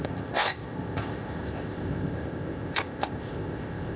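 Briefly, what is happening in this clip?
Metallic clicks and clacks of an LMT MWS rifle being handled at the bench.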